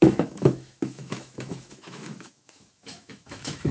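Handling noise: a sneaker being set on and shifted about its cardboard shoebox, a string of irregular knocks and taps, the loudest just after the start.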